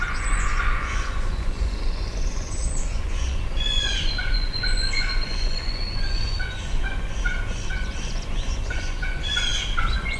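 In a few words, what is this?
turkey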